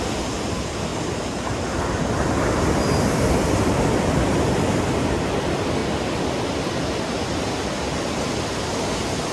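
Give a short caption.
Ocean surf breaking and washing up a sandy beach.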